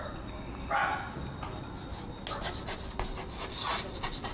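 Chalk scratching on a blackboard in short, irregular strokes as words are written by hand.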